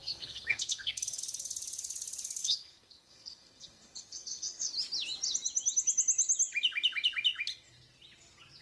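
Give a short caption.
Songbirds calling and singing, one phrase after another with abrupt changes between them: fast pulsing trills, high thin buzzy notes and scattered chirps.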